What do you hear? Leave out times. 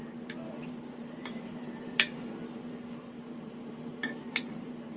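Spoons and forks clinking against plates during a meal: about ten sharp, irregular clinks, over a steady low hum.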